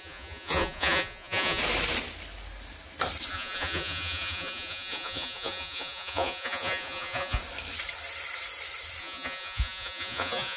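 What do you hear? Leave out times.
Hot oil sizzling in a stainless steel pot as a raw kerupuk cracker fries.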